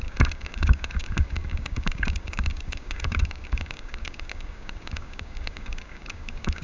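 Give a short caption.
Mountain bike riding fast down a gravel forest trail: tyres crunching over loose stones and the bike rattling with a constant patter of sharp clicks, over a low wind rumble on the microphone.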